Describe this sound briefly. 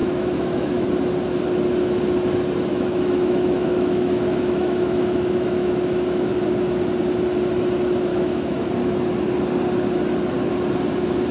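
Backhoe loader's diesel engine running steadily with a constant hum while it hauls a crashed pickup truck out on cables.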